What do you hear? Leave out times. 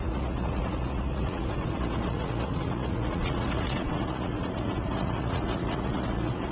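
Car engine and road noise heard from inside the cabin while driving.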